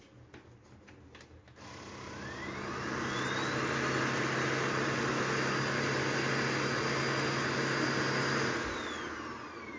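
Xiaomi Mijia dust mite vacuum cleaner switched on: its motor spins up with a rising whine over about two seconds, runs steadily with a low hum, then is switched off about eight and a half seconds in and winds down with a falling whine. A few light handling clicks come before it starts.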